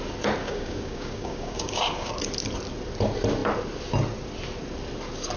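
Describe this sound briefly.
Small kitchen knife cutting into and scraping out the stem end and seeds of green sweet peppers, giving irregular crisp crunches and clicks.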